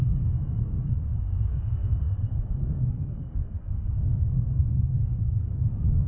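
Airbus A380-841's four Rolls-Royce Trent 970 turbofan engines on final approach: a steady low rumble with a faint high whine above it.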